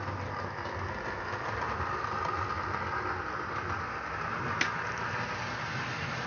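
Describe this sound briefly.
Model Class 158 diesel multiple unit running on the layout's track: a steady whirring rumble of motor and wheels on rail that swells and fades.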